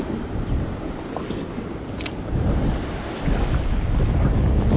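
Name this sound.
wind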